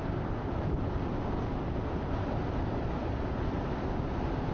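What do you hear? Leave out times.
Steady road noise inside a car cabin at highway speed: tyre and engine rumble.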